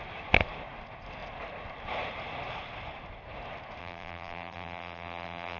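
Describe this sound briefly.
Wind blowing over the microphone on an exposed sand dune, a rushing that rises and falls.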